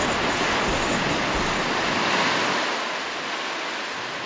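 A rushing, surf-like wash of noise laid under the logo reveal, loud at first, then losing its low end after about two seconds and fading steadily away.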